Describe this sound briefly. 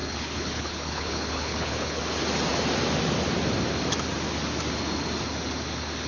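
Sea waves breaking and washing up a beach.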